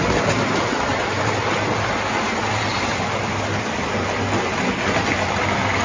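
Hornby OO gauge model trains running round the layout: a steady running noise of wheels on track and small electric motors, with a faint low hum.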